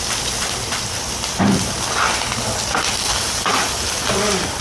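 Chopped pork offal and whole garlic cloves sizzling on a flat-top griddle as they are stirred, with metal cooking utensils clacking against the plate three times, the first about one and a half seconds in and the loudest.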